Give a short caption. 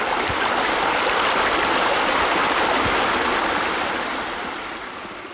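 Running, splashing water like a waterfall spilling into a pool.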